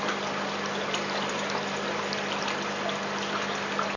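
A steady trickle of water falling from a clear Y-shaped splitter nozzle onto wet rockwork in an aquaterrarium, with faint scattered drips, over a low steady hum.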